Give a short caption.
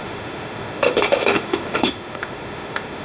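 Scattered clinks and knocks of metal camp cookware being handled around a soda-can alcohol stove and its aluminium windscreen, ending with the lidded pot set down on the stove stand.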